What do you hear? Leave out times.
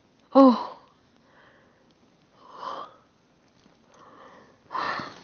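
A woman sobbing.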